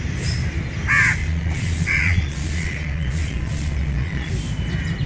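A crow cawing twice, about a second apart, over a steady low background rumble.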